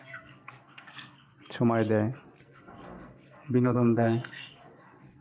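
Caged budgerigars chattering and chirping in soft, high twitters, with a man's voice speaking loudly over them twice, once in the middle and again near the end.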